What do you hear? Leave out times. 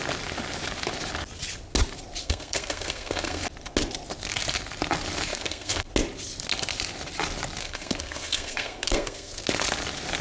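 Hands crumbling and crushing chunks of dyed green reformed gym chalk in a pile of chalk powder.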